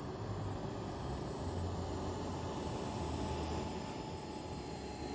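Model jet turbine running, a rushing jet noise with a thin, steady high-pitched whine. It dips about two and a half seconds in, swells again a second later, then eases off.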